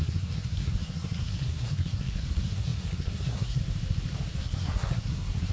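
A small engine running steadily, a low, rapid puttering.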